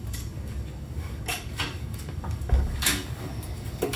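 Irregular light metallic clicks and scrapes as the steel cable of a mouthpipe dent tool is handled and worked through a euphonium's brass tubing, about six in all, the sharpest a little after three seconds in.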